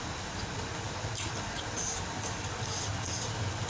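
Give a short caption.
Close-up eating sounds.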